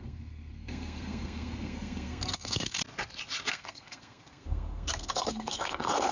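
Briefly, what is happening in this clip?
Small objects crushed under a car tyre: repeated cracking, crunching and snapping.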